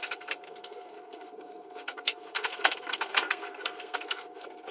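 Irregular light clicks and rattles of tools and cable being handled at a workbench, over a steady faint hum.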